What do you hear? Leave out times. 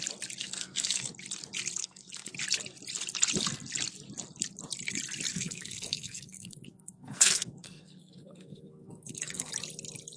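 Cut fish pieces being washed by hand in a plastic basin of water: irregular splashing and dripping as the pieces are rubbed, squeezed and lifted and water runs off them back into the basin.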